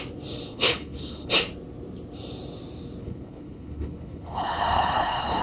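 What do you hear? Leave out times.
Kundalini breath of fire.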